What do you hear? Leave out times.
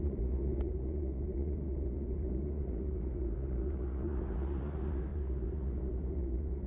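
Steady low rumble of wind and road noise on a bicycle-mounted camera while riding.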